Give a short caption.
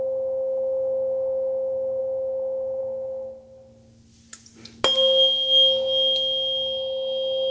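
A Solfeggio-set tuning fork rings one steady pure tone after being struck.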